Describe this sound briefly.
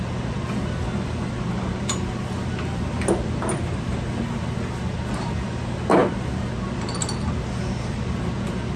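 Steady low shop hum with a few light clicks and knocks of tools being handled at a stopped wood lathe.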